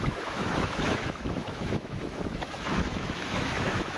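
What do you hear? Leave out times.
Wind buffeting the microphone over the rush and splash of water along a Goat Island Skiff's hull as it sails through small ocean waves, the water noise rising and falling in surges.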